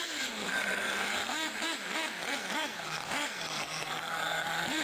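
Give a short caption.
Small nitro engines of R/C cars on a dirt track, revving up and down over and over as they accelerate and brake around the corners, with a steady idle tone underneath at times.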